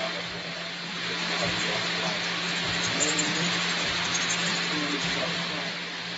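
Paintbrush strokes on watercolour paper: faint, rapid scratchy brushing that comes in about one and a half seconds in and fades out near the end, over a steady low hum.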